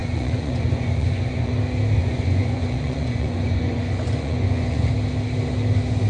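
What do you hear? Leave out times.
Kitchen utensils clinking and knocking against a steel stockpot over a steady kitchen hum.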